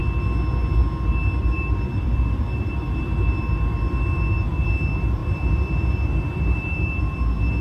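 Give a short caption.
Steady, loud machine noise in a workshop: a low rumble with a constant high-pitched whine over it, running without change.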